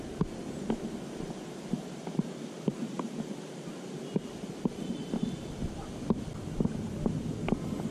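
Small irregular clicks and taps, about one or two a second, over a quiet outdoor hiss: handling noise from hands gripping an airgun held at aim.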